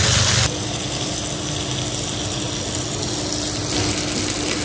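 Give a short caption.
Pork belly sizzling on an electric grill pan.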